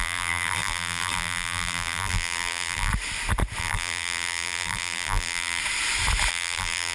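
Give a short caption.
Windsurfer planing through choppy water in strong wind: a steady rush of water and spray, with heavy wind buffeting on the microphone and many small slaps and splashes against the board and camera housing.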